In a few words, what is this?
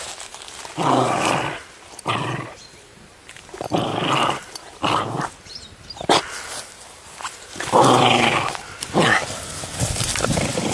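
dog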